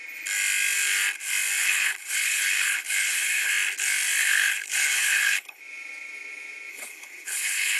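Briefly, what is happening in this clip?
A flat scraper cutting the inside of a macrocarpa pine bowl spinning on a wood lathe.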